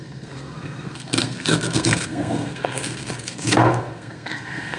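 Cardboard camera box being handled and opened: rustling and a tearing sound of packaging, with a sharp thump about four seconds in.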